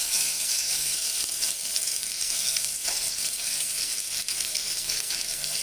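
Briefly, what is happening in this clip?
Chopped onions, with green chillies and curry leaves, sizzling steadily in well-heated oil in an aluminium pressure cooker pan. A few light clicks and scrapes come from the utensils.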